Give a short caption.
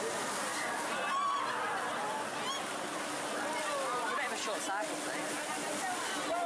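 Many riders screaming and shouting together as a Huss Top Spin ride swings and flips its gondola, over the steady rush of the ride's water jets.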